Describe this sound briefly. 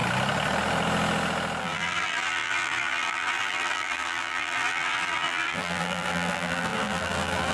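Small DC motor of a homemade toy tractor running under load as the tractor churns through wet mud, its pitch wavering with the load. The sound changes abruptly several times.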